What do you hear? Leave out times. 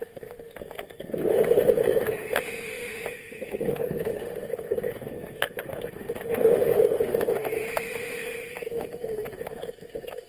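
Scuba diver breathing through a regulator underwater: a gurgling rush of exhaust bubbles on each exhale.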